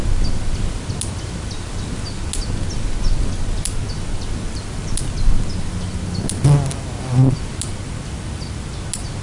Folkhögskolevägen, Nyland, Sverige - Electrical fence
Electrical fence and insects and birds.
Norrland, Sverige, 5 September 2020, ~15:00